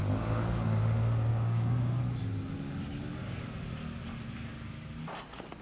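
Enduro motorcycle engines idling steadily on choke after a cold start. The engine note gets quieter over the second half, and a few sharp clicks come near the end.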